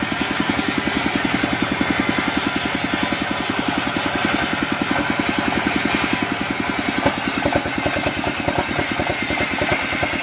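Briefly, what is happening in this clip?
Engine-driven circular saw bench ripping long sengon (albizia) planks: the engine runs steadily with a fast, even beat while the large blade cuts through the wood.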